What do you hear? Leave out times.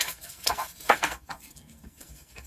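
Rustling and brushing of a mesh crib liner and its fabric ties against the crib's wooden slats as it is fastened in place, in irregular bursts.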